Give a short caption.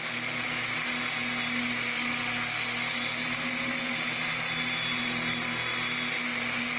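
Electric motors and propellers of a Y6 coaxial multicopter (six rotors on three arms) in flight.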